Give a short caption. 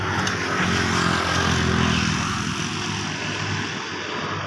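Motorway traffic.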